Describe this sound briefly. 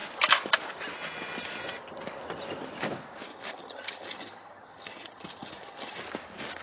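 Footsteps crunching and shifting in snow as a shooter settles behind a tripod-mounted rifle.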